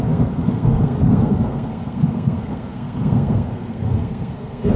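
Thunder rumbling, starting abruptly and rolling on, with a second louder roll about four and a half seconds in.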